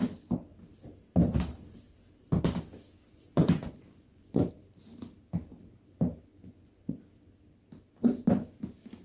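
Stiletto heels of red patent leather pumps, which the title suggests are Steve Madden, clicking and tapping on a hard wood-grain floor as the wearer steps and shifts her feet. The clicks come irregularly, about one or two a second and sometimes in quick pairs, with a cluster of them near the end.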